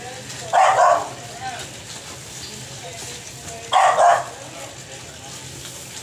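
A dog barking: two quick double barks, the second pair about three seconds after the first.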